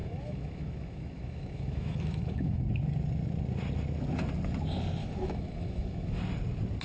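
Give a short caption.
Low steady rumble of wind and water around a plastic kayak.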